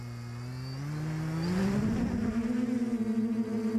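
Electric motors and propellers of a DJI Flamewheel 450 quadcopter spinning up for takeoff: a whine that climbs in pitch and grows louder over about two and a half seconds, with a brief rush of air around the middle, then settles to a steady pitch as it flies. Heard through the camera mounted on the airframe, close to the props.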